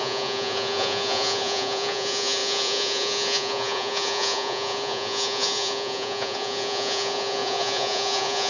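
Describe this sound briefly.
A vacuum cleaner switches on and runs steadily as it cleans waste toner from the drum cartridge's plastic parts, with rubbing and scraping as the parts are worked against the nozzle.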